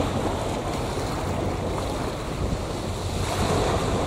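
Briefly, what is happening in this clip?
Wind on the microphone and water washing, swelling a few times, over a steady low hum.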